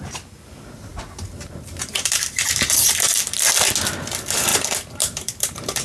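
A foil Magic: The Gathering booster pack wrapper being torn open and crinkled by hand. It starts with a few faint ticks as cards are set down, and the crackling and tearing begin about one and a half seconds in.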